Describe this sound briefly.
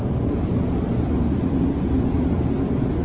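United Coolair commercial HVAC unit running: a steady machine rumble with a constant hum.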